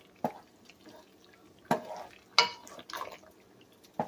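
A wooden spoon stirs shell pasta through water in a metal pot, knocking against the pot about four times with short, sharp clunks, with faint sloshing of water between them.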